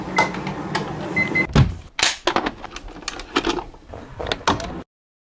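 A VCR taking in and loading a videocassette: a run of mechanical clicks and clunks over a steady motor hum, with a couple of short faint beeps early on. It cuts off suddenly about four and a half seconds in.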